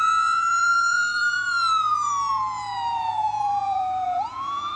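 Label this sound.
fire engine siren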